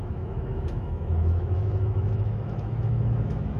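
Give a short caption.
Lorry engine running, heard from inside the cab, as the truck moves slowly through a yard: a steady low drone that rises and falls with the throttle.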